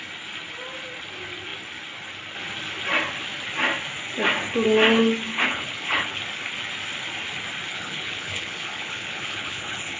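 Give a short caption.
Ginger, cumin and chilli paste with tomato sizzling steadily in oil in a metal wok, being fried down until the oil separates.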